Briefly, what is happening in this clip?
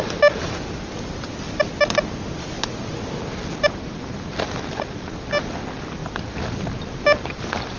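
Detech Chaser metal detector sounding short, low-pitched beeps as its coil sweeps over a target: a few softer beeps.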